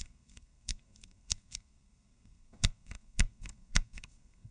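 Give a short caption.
Red linear low-profile mechanical switch on a Logitech MX Mechanical keyboard, pressed by a finger with its keycap off.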